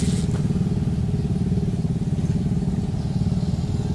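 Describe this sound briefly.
A small engine running steadily with a low drone, and three short high whirring bursts of a spinning reel's drag as the hooked fish pulls line.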